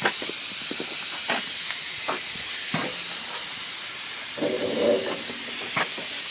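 A steady hiss, with several light knocks and clinks as a brake rotor is handled and set onto the truck's wheel hub.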